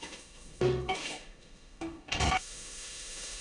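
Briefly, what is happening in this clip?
Kitchen faucet running on and off into a stainless steel sink while dishes are washed. About ten sharp knocks and clatters of a jar and a bowl against the sink are scattered through the running water.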